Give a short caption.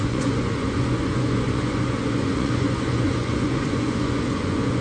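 Steady low background hum with a few faint, sharp clicks scattered through it.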